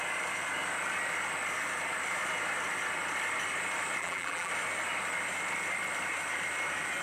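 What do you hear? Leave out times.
Truck-mounted borewell drilling rig drilling steadily, with compressed air blowing rock dust out of the bore. A loud, constant machine noise that does not change.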